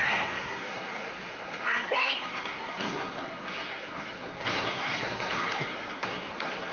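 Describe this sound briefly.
Ice hockey rink sound: shouts from players and onlookers ringing in the arena, with several sharp thuds of sticks, puck and bodies against the boards.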